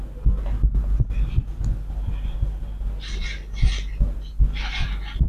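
Hands massaging a person's head: about a dozen dull, irregular low thumps, with two short hissing rustles in the middle.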